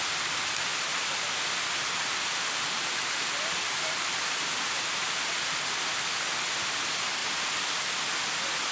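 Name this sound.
waterfall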